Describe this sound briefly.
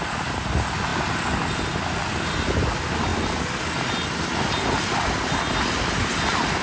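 Zoomlion FH100E rice combine harvester running steadily while cutting rice: a constant engine and threshing-machinery drone.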